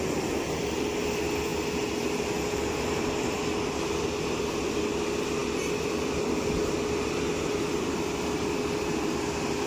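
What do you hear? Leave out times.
XCMG asphalt paver running steadily while laying asphalt, a constant engine drone with a steady whine over it.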